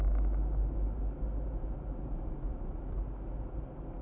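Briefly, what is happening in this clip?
Road and engine noise of a moving car heard inside its cabin.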